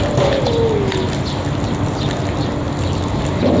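A bird cooing: one soft falling coo about half a second in, then a shorter call near the end, over steady outdoor background noise.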